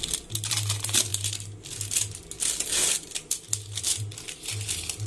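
Thin plastic wrapper crinkling in irregular crackles as it is peeled off a processed cheese slice.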